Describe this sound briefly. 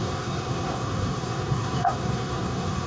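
Chopped onion, pepper and mushrooms sizzling steadily in a frying pan as they are stirred with a wooden spoon.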